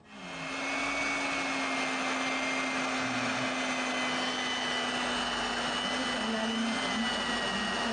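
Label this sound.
hand mixer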